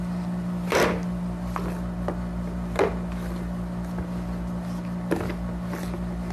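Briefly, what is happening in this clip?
Scattered plastic knocks and taps as a baby handles and mouths a Fisher-Price stacking-ring toy's plastic pole and base on a high-chair tray, over a steady low hum.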